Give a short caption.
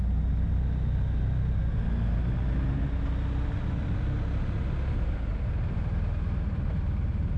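BMW R1250 GS's boxer twin engine running at low road speed, recorded on the bike.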